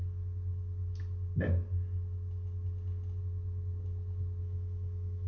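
Steady low electrical hum with a thin, steady higher tone over it, from the recording set-up. One brief short noise comes about a second in.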